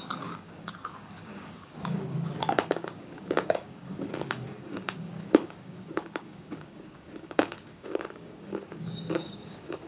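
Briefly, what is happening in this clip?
A person biting and chewing pieces of hard baked clay close to the microphone.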